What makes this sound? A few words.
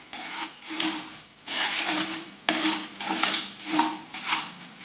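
spatula stirring sugar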